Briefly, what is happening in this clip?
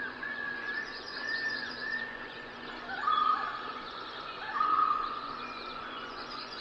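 Background nature ambience of birds chirping.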